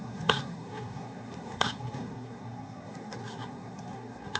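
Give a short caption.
Kitchen knife halving grape tomatoes on a wooden cutting board.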